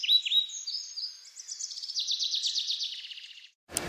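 A songbird singing: a run of clear down-slurred whistles, then a fast trill in the second half that stops suddenly near the end.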